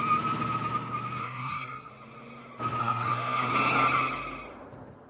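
Car tyres squealing in two long screeches. The first is already under way and eases off about two seconds in. The second starts sharply about three seconds in and fades out near the end as the car drives off.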